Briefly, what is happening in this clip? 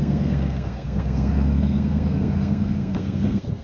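Engine of a classic Holden Monaro coupe driving slowly past, a deep, steady note that grows louder as the car passes.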